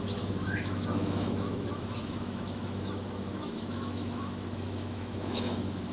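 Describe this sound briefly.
Wetland songbirds singing.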